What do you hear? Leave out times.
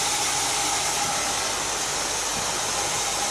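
Cadillac Fleetwood's rebuilt V8 engine idling steadily, heard close up under the open hood, with an even whine running through the sound.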